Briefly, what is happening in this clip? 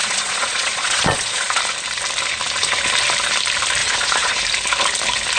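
Chicken wings deep-frying in hot oil, sizzling steadily, with a few sharp clicks of the metal tongs knocking against the pot as the pieces are turned.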